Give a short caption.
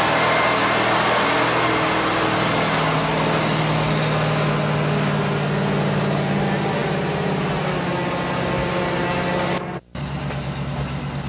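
International school bus engine running close by, a steady hum with an even pitch.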